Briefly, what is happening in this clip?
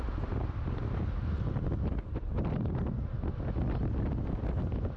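Wind blasting the microphone on a moving motorcycle taxi, with the motorcycle's engine and road noise underneath.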